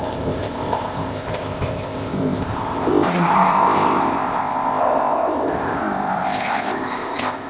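Electric tram's traction motor whine as it pulls away, several tones gliding up and down together, loudest about three and a half seconds in, then settling into steady tones. A few sharp clicks near the end.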